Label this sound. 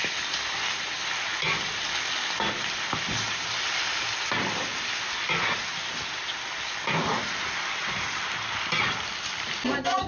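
stir-fry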